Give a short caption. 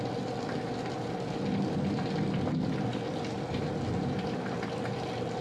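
Heavy rain falling steadily, with scattered drips and patters from leaky gutters over a faint steady hum.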